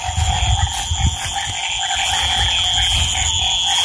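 Steady night chorus of frogs calling continuously from the pond, several pitches at once, over an uneven low rumble on the microphone.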